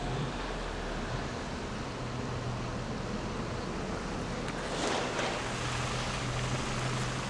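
Car driving slowly: steady road and wind noise with a low engine hum. The noise swells briefly about four and a half seconds in.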